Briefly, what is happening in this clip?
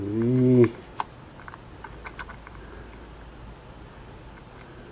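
Light clicks and taps from small parts being fiddled with inside a Singer 401A sewing machine, as a lifter's finger is worked into the slot of the cam follower.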